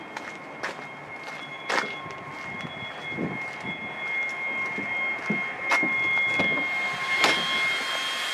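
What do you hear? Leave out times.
Vacuum cleaner motor running with a steady high whine.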